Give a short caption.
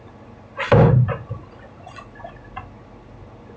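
A cardboard tea box being handled and opened on a wooden table: scattered taps and clicks.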